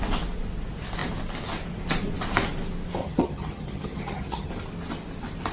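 Carrion crow stepping about on a plastic tarp: faint, irregular taps and rustles of its feet, a few a second, with a couple of sharper clicks about two and two and a half seconds in.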